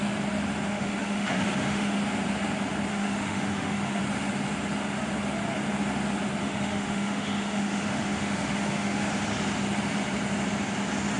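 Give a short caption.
Diesel engines of heavy construction machinery running steadily, with a constant low hum.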